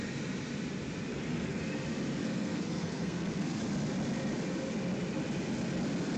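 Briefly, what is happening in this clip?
ED4M electric multiple unit running past on the near track.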